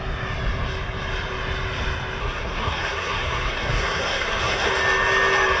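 Twin electric motors and propellers of a 63-inch RC P-38 Lightning in flight, a steady whine that grows louder as the plane comes closer, peaking near the end.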